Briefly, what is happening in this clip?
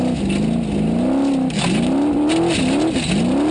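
Formula Offroad race car's engine heard from inside the cockpit.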